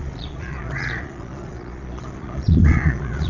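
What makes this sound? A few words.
crow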